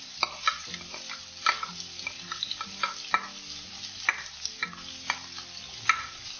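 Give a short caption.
Chopped onions sizzling in hot coconut oil in a non-stick kadai as they are sauted, with a spatula scraping and clicking against the pan again and again as it stirs them.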